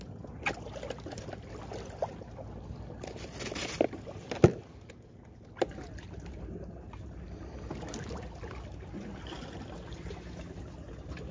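Plastic cooler box being handled: a few clicks and knocks of its lid and latch, the loudest a sharp knock about four seconds in, over a steady low wash of wind and sea.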